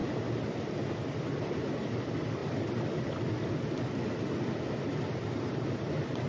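Steady rushing of a flowing river. Near the end there is a brief light clink.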